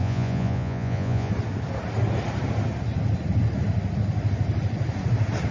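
Low, gusting rumble of wind buffeting the microphone over open waterfront ambience.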